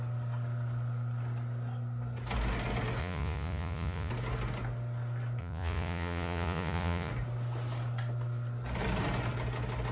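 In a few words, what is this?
sewing machine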